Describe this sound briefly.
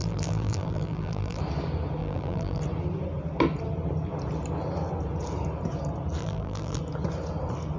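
A person chewing mouthfuls of rice and dal eaten by hand and mixing the soft rice with the fingers on a stainless steel plate. A few sharp clicks stand out.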